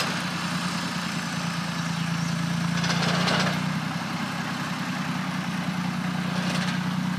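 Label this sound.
tractor engine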